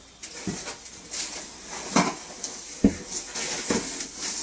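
Packaging being handled while unboxing: molded pulp inserts and cardboard scraping and rustling, then a machine in a protective plastic bag being lifted out of the box, with a few knocks of packing against the carton, sharpest about two and three seconds in.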